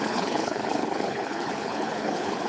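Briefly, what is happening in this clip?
Biplane's propeller engine running loud and steady.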